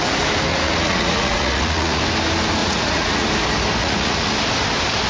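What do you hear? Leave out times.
Steady street traffic noise on a wet city street.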